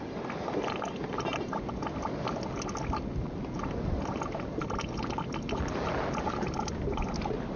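Volcanic sulphur fumarole venting gas: a steady hiss with many small crackles and pops.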